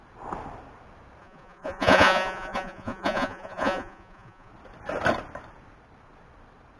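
A round wire grill rack set down and shifted on the rim of a tin-can wood stove: a few short metal clanks and scrapes, the loudest cluster about two seconds in and another a little after five seconds.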